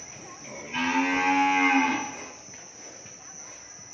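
One cow moo lasting a little over a second, starting about a second in.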